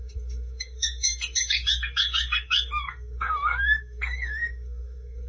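Lutino cockatiel calling: a fast run of about a dozen sharp chirps, then a few warbling, whistled notes that slide up and down.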